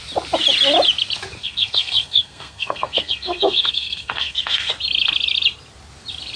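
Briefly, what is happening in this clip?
Chickens, a hen with her half-grown young, clucking in short calls over near-constant high chirping.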